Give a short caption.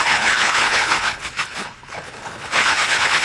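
Creek gravel and water shovelled into a classifier screen over a bucket standing in a shallow creek.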